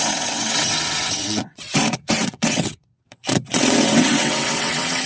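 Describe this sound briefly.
Cordless drill-driver driving screws through a steel ceiling-fan brace into a wooden floor joist.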